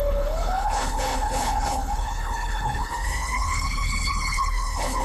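Fire truck siren winding up, its pitch rising slowly over about four seconds and then easing back down near the end, over the steady drone of the truck's engine.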